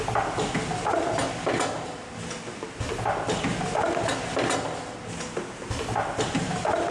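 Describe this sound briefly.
Automatic cup filling and lidding machine running.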